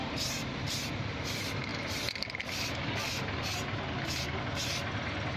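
Aerosol spray can hissing out red rubber paint onto a brake caliper in short, evenly spaced bursts, about two a second, over a steady low hum.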